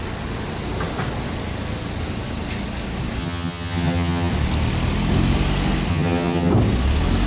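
A Hyundai forklift's engine running steadily as it drives a load of steel drums into a shipping container, growing louder toward the end. A single sharp knock comes about six and a half seconds in.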